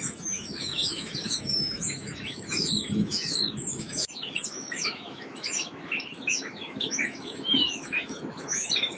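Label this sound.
songbird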